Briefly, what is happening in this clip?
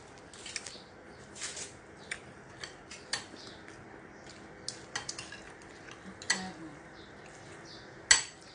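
Metal spoons clinking and scraping against ceramic bowls and plates during a meal: scattered light clicks.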